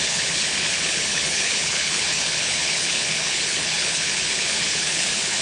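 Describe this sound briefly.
Nimrod maritime patrol aircraft's Rolls-Royce Spey turbofan engine running on the ground: a steady jet rush with a high whine.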